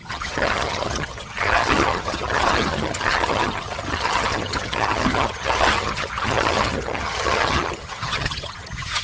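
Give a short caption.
Irregular splashing and sloshing of water with scattered sharp rustles and clicks, as a small hooked snakehead (murrel) is drawn on the line through shallow, reedy water to the bank.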